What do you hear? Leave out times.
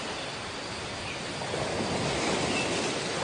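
Sea surf breaking and washing up a sandy beach: a steady rush of water that swells louder and eases off with the waves.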